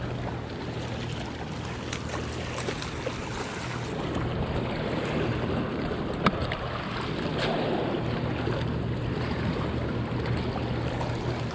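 Steady rush of fast-flowing tailwater below a dam, with wind on the microphone and a low steady hum underneath. A few handling knocks, the sharpest about halfway through.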